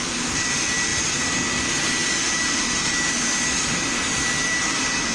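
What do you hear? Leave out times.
HVLP spray gun spraying lacquer: a steady rushing hiss of air with a thin, steady high whine running under it.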